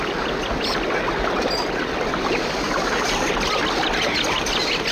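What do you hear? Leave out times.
Crocodile hatchlings chirping: many short, high calls scattered throughout, over a steady wash of shallow moving water.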